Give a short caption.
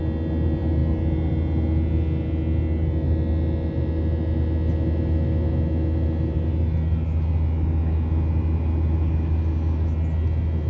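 Airliner cabin noise in flight: a steady, loud low drone of engines and rushing air.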